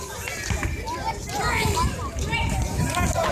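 Several people talking, with a few sharp knocks scattered through.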